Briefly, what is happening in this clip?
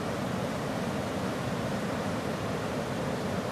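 Steady rush of a fast river running over rocks, an even hiss that does not change.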